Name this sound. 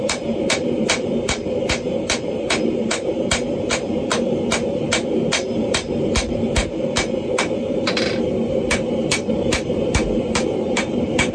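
hammer on anvil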